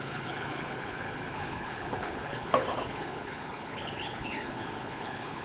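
City background hum with a faint engine tone slowly rising in pitch. A short sharp sound a little before halfway is the loudest moment, and a few brief high bird chirps come about four seconds in.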